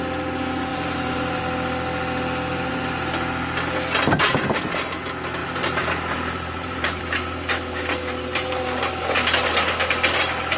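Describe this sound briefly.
Skid steer loader's diesel engine running steadily close by while it lifts a heavy foam-filled tire into a pickup bed.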